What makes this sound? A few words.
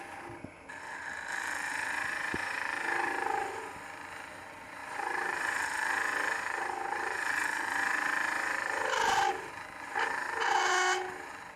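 wood lathe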